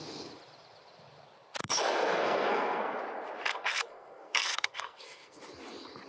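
A single shot from a Howa 1500 Mini Action bolt-action rifle in 6.5 Grendel about one and a half seconds in, its report echoing and dying away over about a second and a half. A few sharp metallic clicks and clanks follow a second or two later.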